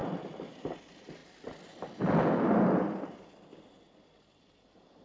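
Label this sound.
explosion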